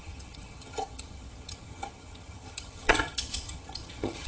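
Stanley knife cutting through quarter-inch rubber fuel hose: scattered light ticks and clicks, then a few sharper clicks a little after three seconds.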